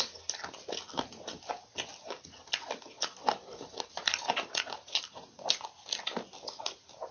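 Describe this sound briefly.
A person chewing and crunching crisp food close to the microphone: a dense, continuous run of crackling bites and chews.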